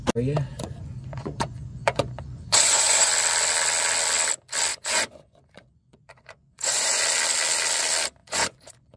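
Cordless power tool spinning a socket on an extension to run down the nuts on top of an engine mount, in two runs of about a second and a half each with a high whine, each followed by a couple of short blips.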